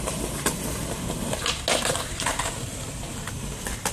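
BMX bike rolling on concrete, with several sharp clacks and knocks from the bike; the loudest knock comes about two seconds in.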